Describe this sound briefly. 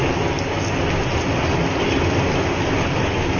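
Fish curry broth simmering in a pan: a steady, soft bubbling hiss.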